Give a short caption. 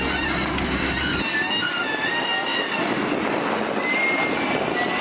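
Caterpillar 320C hydraulic excavator running steadily as it digs soil out of an overturned steel dump-truck bed, with short high squealing notes now and then.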